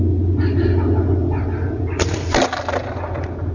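One short, sharp clack of a spring-powered airsoft sniper rifle (ASG Urban Sniper) about two seconds in, over a low steady hum.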